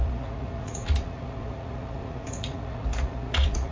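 A few faint, isolated clicks of a computer keyboard and mouse, about five spread over four seconds, over a faint steady hum.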